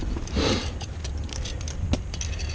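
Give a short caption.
Metal climbing gear clinking as it is handled: carabiners and protection knocking together, with several sharp clicks and short ringing jingles.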